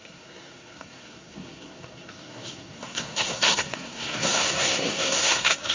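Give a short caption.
Fire hose spraying water onto smouldering barn debris.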